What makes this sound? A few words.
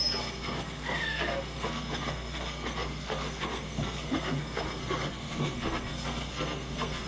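cat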